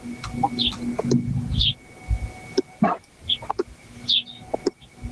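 Scattered computer mouse and keyboard clicks as a file is found and opened for screen sharing, over a faint steady hum. Short high chirps come through several times, about a second apart.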